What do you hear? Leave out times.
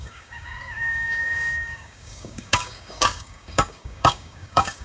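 Concrete blocks being handled and set on a block wall: a run of sharp knocks, taps and clicks of block on block.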